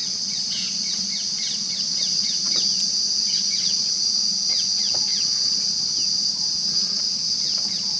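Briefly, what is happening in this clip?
Evening outdoor ambience.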